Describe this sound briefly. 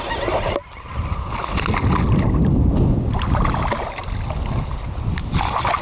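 Wind buffeting the microphone, with rustles and knocks of hands handling a baitcasting rod and reel.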